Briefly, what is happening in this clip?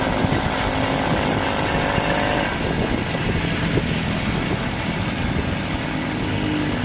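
BT80 80cc two-stroke motorized-bicycle engine running under way.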